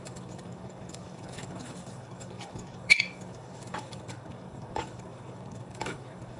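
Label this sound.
kitchen utensils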